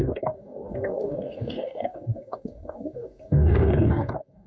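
Underwater sound of a hand digging through silt and gravel on a riverbed: scattered clicks and crunches over a churning, watery rumble. About three and a half seconds in comes a loud gurgling rush of water and bubbles, lasting about a second, that stops abruptly.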